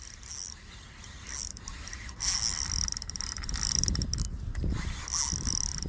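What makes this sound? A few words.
fishing reel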